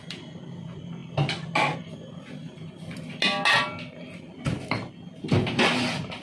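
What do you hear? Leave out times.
Slotted spatula knocking against a large metal wok and scraping around its bottom through a little leftover oil. A few separate clanks come first, the loudest one just before the midpoint.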